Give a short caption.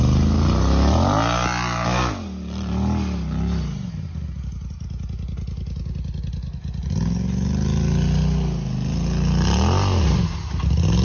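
Side-by-side UTV engine revving up and down in repeated throttle bursts as it works over rough ground.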